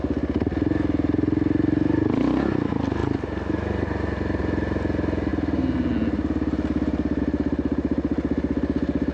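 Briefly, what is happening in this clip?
Kawasaki KLR650's 651 cc single-cylinder four-stroke engine running at low, fairly steady revs.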